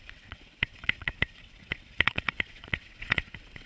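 A dog sled running over snow, heard from the basket: irregular sharp clicks and knocks from the sled and its runners, bunched in quick clusters.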